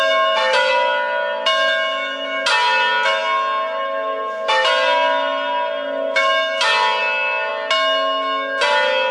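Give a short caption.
Three church bells, a 1945 Angelo Bianchi peal in A, rung "a distesa": swinging in full on their wheels.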